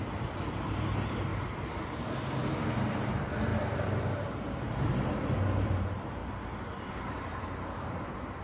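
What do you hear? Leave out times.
Engine and cabin noise of a city bus on the move, heard from inside.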